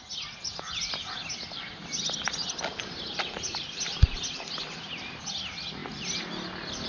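Many small birds chirping and singing together in a dense, continuous chorus of short high calls. A single low thump about four seconds in stands out above it.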